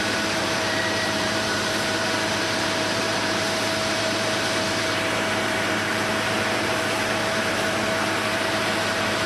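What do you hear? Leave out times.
Steady forge-shop machinery noise: a constant hum with a broad hiss and a few steady whining tones, unbroken throughout.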